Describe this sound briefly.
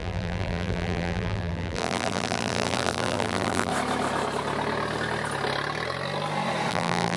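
Toyota Hilux's 3.0-litre turbo diesel engine working at low speed as the truck crawls over rock ledges, its revs rising and falling.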